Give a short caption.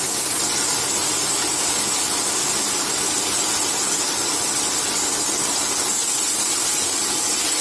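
Oil sizzling steadily in a steel kadai around bottle-gourd-leaf-wrapped egg parcels shallow-frying on low heat.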